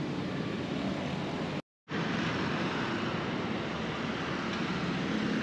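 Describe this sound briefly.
Street traffic: vehicle engines running close by over a steady mix of outdoor noise.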